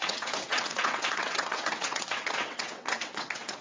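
A small audience applauding, many hands clapping at once, dying down near the end.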